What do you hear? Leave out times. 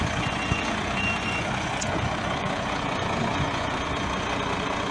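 A 1996 Ford F8000 bucket truck's Cummins ISC 8.3-litre inline-six turbo diesel is running.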